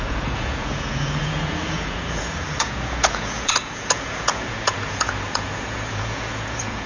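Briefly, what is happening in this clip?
Monk parakeet's beak nibbling and clicking against a child's teeth: scattered short, sharp clicks.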